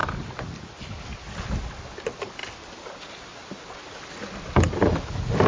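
Wind buffeting the microphone, with handling noise as a case is set into a plastic kayak's rear well under bungee cords: a knock and rustle just after the start, then a longer, louder scraping and knocking about four and a half seconds in.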